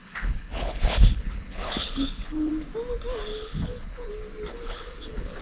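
Steady high-pitched trill of insects, with two brief rustling noises about a half and one and a half seconds in and a low wavering tone held for a couple of seconds from about the middle.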